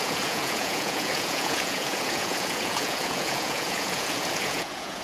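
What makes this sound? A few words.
river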